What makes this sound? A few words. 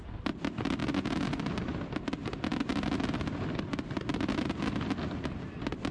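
fireworks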